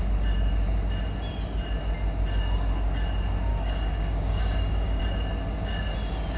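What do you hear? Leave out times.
Norfolk Southern diesel freight locomotives pulling a train of oil tank cars approach and pass.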